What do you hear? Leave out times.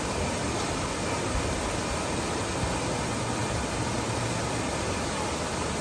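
Steady rush of water from an artificial rock waterfall pouring into a swimming pool.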